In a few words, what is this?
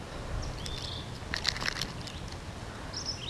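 fishing lure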